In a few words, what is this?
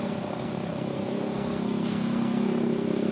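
engine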